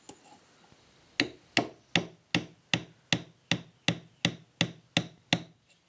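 Hammer tapping a 5/32 punch about a dozen times in an even rhythm, roughly three light taps a second, driving a new needle-valve seat into the seat bore of a Walbro LMT aluminum carburetor body.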